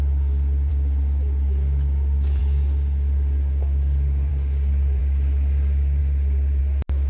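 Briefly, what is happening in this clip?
Motorboat's engine running steadily under way, a loud low drone heard from aboard.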